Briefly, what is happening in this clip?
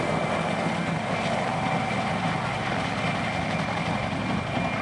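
PZL-Świdnik Mi-2 helicopter, its twin turboshaft engines and main rotor running loud and steady with a steady turbine whine as it flies away. The sound thins slightly as it draws off.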